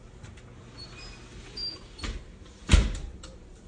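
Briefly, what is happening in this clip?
Kitchen wall oven being loaded: a baking sheet clicking into place.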